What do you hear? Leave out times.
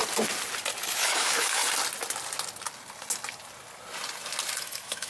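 Crunching and rustling of dry leaves and debris underfoot, in a few louder bursts with quieter stretches and scattered small crackles between.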